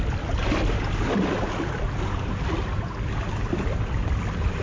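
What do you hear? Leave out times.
Pool water splashing and lapping as a swimmer's strokes churn the surface close by.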